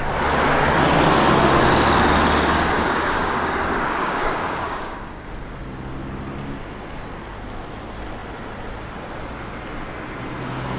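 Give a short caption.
A motor vehicle passing on the road.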